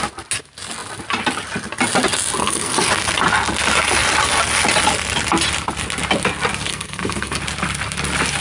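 Batter sizzling in the cups of a cake mould over a wood fire, with irregular light clicks and scrapes of a spoon lifting the cakes out. The sizzle grows about one and a half seconds in, and one click near the middle is sharper than the rest.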